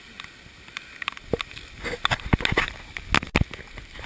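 Footsteps and rustling of a person moving fast through wet forest undergrowth, with twigs and branches scraping past. The knocks and scrapes thicken from about halfway, the loudest two close together near the end.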